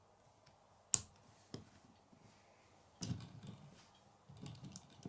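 K'nex plastic parts clicking as a connector is pushed into a wheel hub: one sharp snap about half a second in and a lighter click shortly after, then soft plastic handling and scraping noise.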